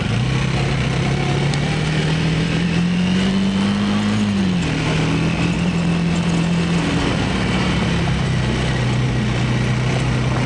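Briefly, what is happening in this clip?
Triumph 400 motorcycle's single-cylinder engine running under way.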